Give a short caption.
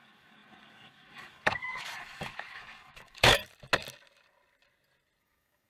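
Vehicle crash.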